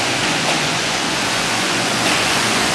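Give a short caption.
Several racing karts' small engines running hard around an indoor dirt oval, blending into a loud, dense, steady roar. A few sharp clicks cut through it.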